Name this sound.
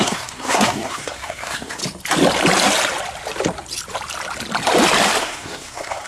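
fish splashing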